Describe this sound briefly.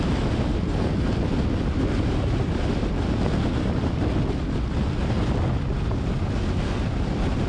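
Steady wind and road noise from a moving car, with wind buffeting the microphone; the noise is deep and unbroken throughout.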